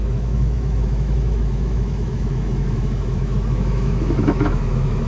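Car engine and road noise heard from inside the cabin while the car moves slowly: a steady low rumble.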